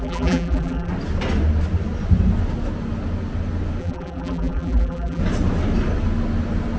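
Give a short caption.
Excavator diesel engine running steadily, with a few sharp metallic clanks from scrap metal being handled in the dump truck bed.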